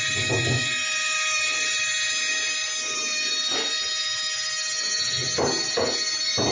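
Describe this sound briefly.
Jeweller's rotary handpiece running with a steady high-pitched whine while a gold ring is held against its spinning bit for engraving work.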